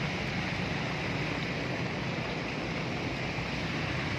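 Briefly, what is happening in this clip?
Steady hiss of rain and traffic on a wet road, with vehicle engines passing now and then.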